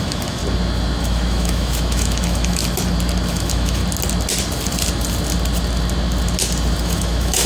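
A heavily wrapped parcel being handled and unwrapped: crinkling packaging with scattered sharp clicks and cracks, the loudest about seven and a half seconds in, over a steady low hum.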